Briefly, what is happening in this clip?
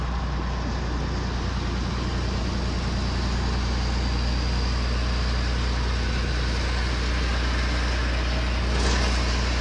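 New Holland L521 combine harvester's Fiat diesel engine running steadily, with a constant low drone and a mechanical clatter on top.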